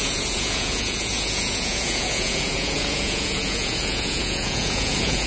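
Jet aircraft noise on an airport apron: a steady rumble with a high, even whine over it.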